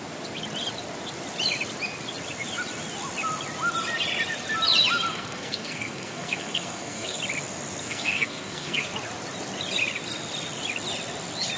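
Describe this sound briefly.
Savanna ambience: scattered bird chirps and short whistled calls over a high insect hiss that fades in and out.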